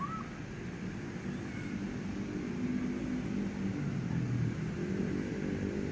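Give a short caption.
Steady low rumble of road traffic.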